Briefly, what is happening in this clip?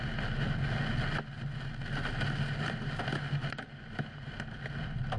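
Heavy rain beating on a car's windshield and roof while driving through a thunderstorm's rain core, over the car's steady low road noise.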